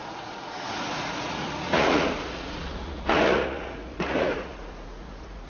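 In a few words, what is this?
car engine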